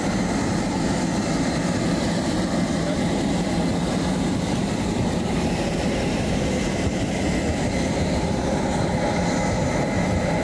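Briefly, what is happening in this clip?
Steady aircraft noise of an airliner before takeoff: a constant low hum and rush with a faint high whine over it.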